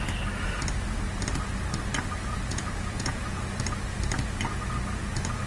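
Computer mouse clicking, a run of faint irregular clicks as edges are clicked on screen, over a steady low electrical hum.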